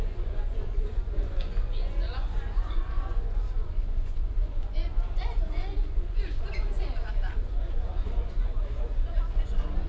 puttgarden, on ferry
on the ferry from puttgarden to roedby denmark - travellers invading the ship, anouncements in the distance, the hum of the motors
soundmap d - social ambiences and topographic field recordings
Fehmarn, Germany, August 2010